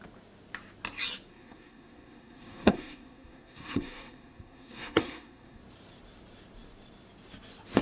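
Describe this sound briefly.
Chef's knife dicing cucumber on a cutting board.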